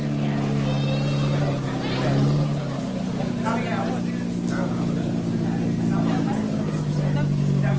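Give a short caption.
A Mini's engine running steadily.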